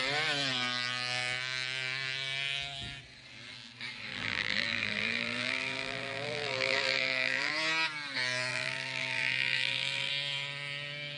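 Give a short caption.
50cc two-stroke youth motocross bikes racing on a dirt track, engines revving up and down repeatedly as the riders accelerate and shift, over a steadier low engine drone.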